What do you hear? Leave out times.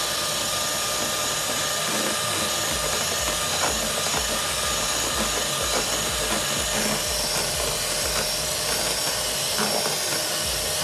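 Electric hand mixer running steadily, its beaters whipping egg whites and sugar into meringue; a steady motor whine under the whisking.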